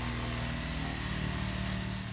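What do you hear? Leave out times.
A small engine running steadily at an even speed, with a low hum under a wide hiss.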